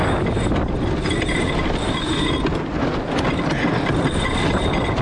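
Steady rush of wind and breaking water along a J120 sailboat's hull in a strong breeze, with rapid clicking of a cockpit sheet winch being worked during a tack and a high squeal that comes and goes.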